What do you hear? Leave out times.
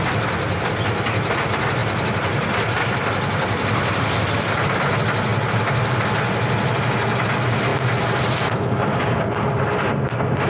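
Heavy vehicle driving, heard from inside the cab: steady engine and road noise.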